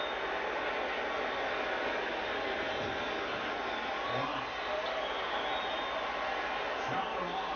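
A television playing an American football broadcast: a steady wash of stadium crowd noise with the commentator's voice now and then.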